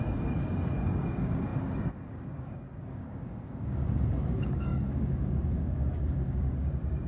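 Valley Metro light rail train rolling into the station past the platform: a steady low rumble of wheels on the rails with a thin high electric whine. The sound drops off for a second or so near the middle, then the rumble of the passing cars returns.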